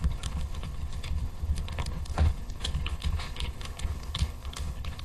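Driver tightening a nut onto the plastic steering assembly of a Traxxas Slash RC truck kit: quick, irregular clicking and rattling of tool and plastic parts.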